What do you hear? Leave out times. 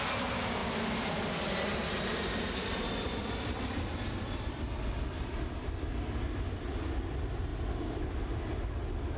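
Boeing 767-300 twin jet engines at takeoff power as the airliner rolls down the runway toward the microphone: a steady high fan whine over a deep rumble.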